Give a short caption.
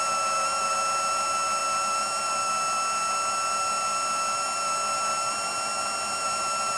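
FPV quadcopter's Racerstar 2514 1498KV brushless motors spinning HQProp 7040 propellers, heard from the onboard camera: a steady high whine in cruise, dipping slightly in pitch now and then.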